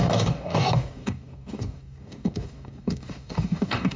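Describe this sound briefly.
Irregular plastic clicks, knocks and scraping as a ride-on toy's foot pedal switch is pried up out of its plastic floor recess.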